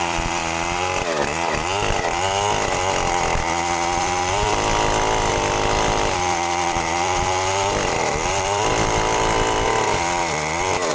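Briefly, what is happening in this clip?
Two-stroke chainsaw with CDI ignition running steadily.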